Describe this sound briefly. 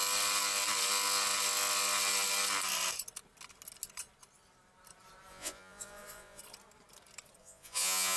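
Scroll saw running with a steady hum as its blade cuts through 15 mm teak from a drilled hole.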